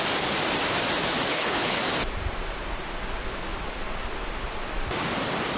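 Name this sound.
stream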